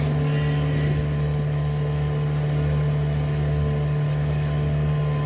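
Boat engine running steadily under way at speed: a constant low drone with rushing water and wind noise.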